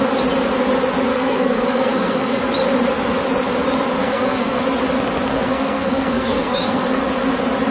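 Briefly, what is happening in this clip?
A honeybee swarm buzzing noisily around its hive box in one steady, dense drone, the sound of a natural swarm gathering around its queen.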